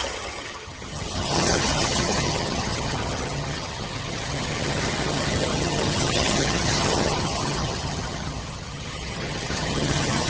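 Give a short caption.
Sea surf.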